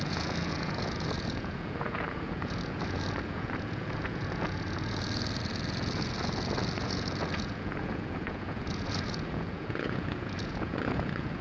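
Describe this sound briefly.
Cruiser motorcycles running at low speed in a slow group ride, heard from a camera mounted on one of the bikes.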